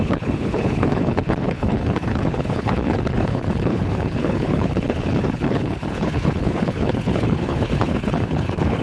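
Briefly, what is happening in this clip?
BSA WM20's single-cylinder side-valve engine running steadily at cruising speed, heard from on the bike, with wind rushing over the microphone.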